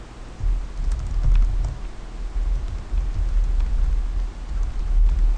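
Computer keyboard typing: scattered light key clicks, over an uneven low rumble.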